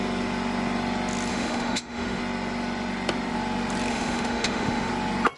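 Powered ratchet running under load with a steady motor pitch as it drives a Teflon-taped bolt into the water-filled bore of a Ski-Doo primary clutch, which pressurises the water to push the clutch off the crankshaft. It pauses briefly about two seconds in and stops near the end with a click.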